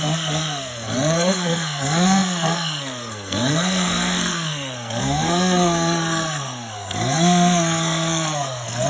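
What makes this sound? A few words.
chainsaw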